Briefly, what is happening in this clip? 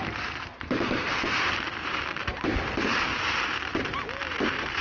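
Fireworks display.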